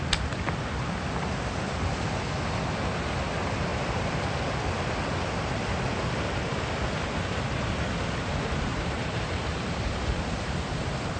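Steady rushing of a mountain stream, swelling slightly and then easing, with one sharp click a little under half a second in.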